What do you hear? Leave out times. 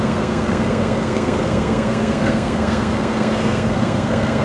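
Steady hum of a car idling, with a constant low drone, heard from inside the car's cabin.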